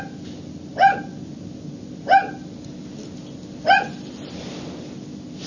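Domestic cat giving five short meows over about four seconds, followed near the end by a brief rustle.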